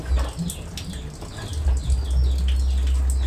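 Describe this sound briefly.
Birds chirping steadily, a quick unbroken run of short, high, falling notes, over a low rumble that swells and fades a few times, with a few light knocks.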